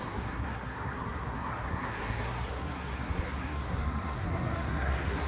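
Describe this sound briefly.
Road traffic: a steady low rumble of engines.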